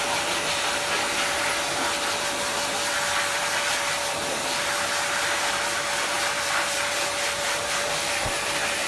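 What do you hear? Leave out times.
Pet grooming blower dryer running steadily through its hose nozzle: a constant rush of air with a steady whine, blowing dry a wet parrot's feathers.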